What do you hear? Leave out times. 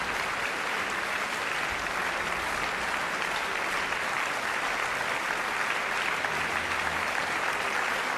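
A concert hall audience applauding steadily after an orchestral performance.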